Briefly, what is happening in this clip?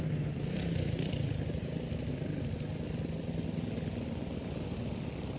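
Mini bike engines running hard in a dirt drag race.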